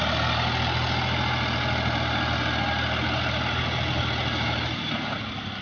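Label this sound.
tractor engine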